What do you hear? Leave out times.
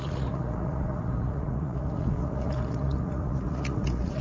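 A boat's motor running steadily at a constant pitch.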